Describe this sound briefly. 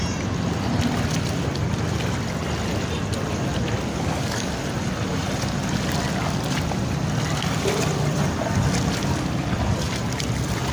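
Steady wind and lapping water around a wooden fishing boat in shallow water, with a few light splashes from wading.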